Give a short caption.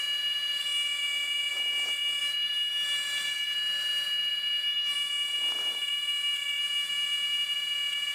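Piper Seneca cabin in flight: the twin piston engines and propellers running steadily at cruise power, a loud, unchanging drone with a whine made of several steady tones.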